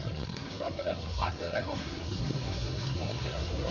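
Sportfishing boat's engines running with a steady low rumble, with short bursts of voices calling out over it.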